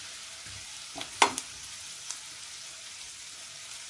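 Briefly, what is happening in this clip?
Garlic frying in hot oil in a pan, sizzling steadily, with a utensil clacking and scraping against the pan as it is stirred.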